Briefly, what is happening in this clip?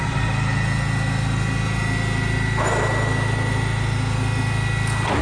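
R68 subway train standing at the platform with a steady low hum, broken by several short hisses of released air.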